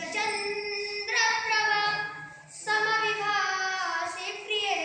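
A boy singing solo and unaccompanied, in three long phrases with sliding, held notes after a brief pause at the start.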